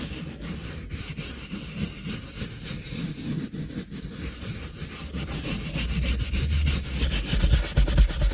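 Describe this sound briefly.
Leather brush scrubbing a wet, cleaner-sprayed leather car seat.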